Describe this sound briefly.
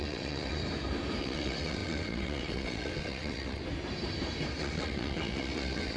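Freight train's open-top hopper cars rolling past close by: a steady rumble of steel wheels on rail.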